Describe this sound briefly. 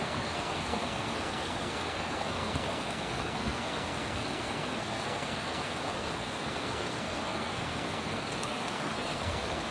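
Light rain (drizzle) falling steadily, a constant even hiss.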